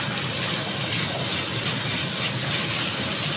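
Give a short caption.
Chopped meat and dried white radish sizzling steadily in oil in a frying pan as they are stir-fried with a silicone spatula.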